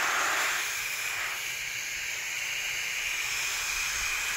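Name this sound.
hose spray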